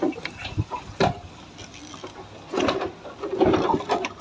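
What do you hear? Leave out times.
Honda motorcycle being kick-started: clicks and short rattling bursts from the kicks.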